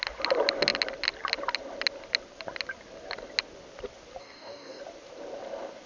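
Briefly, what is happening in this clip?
Muffled water sloshing and gurgling around a submerged camera, with bursts of sharp clicks and knocks separated by quieter stretches.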